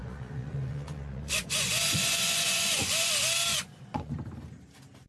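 Cordless drill spinning up about a second in and drilling through a rubber mounting bracket for about two seconds. Its pitch dips twice before it stops.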